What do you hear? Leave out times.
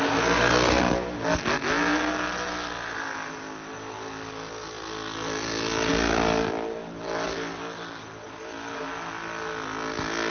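A truck engine held at high revs during a tyre-smoking burnout, with the spinning tyres hissing on the pavement. The revs surge and ease several times.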